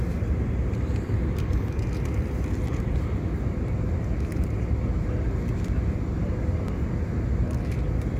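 Steady cabin noise of an Airbus airliner in flight: a deep, even rush of engines and airflow with a faint steady hum. A few light crackles of a paper bag being handled come through on top.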